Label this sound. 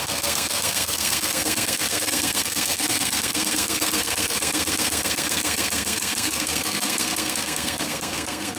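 gear mechanism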